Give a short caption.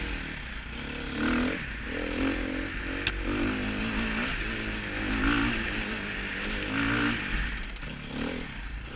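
Dirt bike engine running under a trail rider, its pitch rising and falling over and over as the throttle is opened and closed, heard from a helmet-mounted camera.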